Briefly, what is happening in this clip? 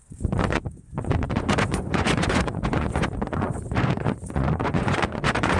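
Footsteps crunching on gravel and dry grass as someone walks, with wind rumbling on a phone microphone.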